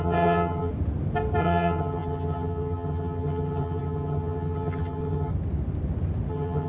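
Two short horn honks about a second apart near the start, over a steady low rumble of traffic and boat engines.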